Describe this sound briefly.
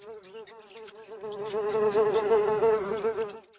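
A fly buzzing: a steady, slightly wavering buzz that swells and fades as the fly moves closer and away.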